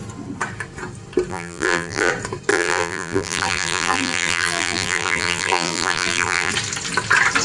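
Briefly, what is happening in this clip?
Whole spices and bay leaves frying in hot oil and ghee in a metal pot. A spoon knocks on the pot a few times.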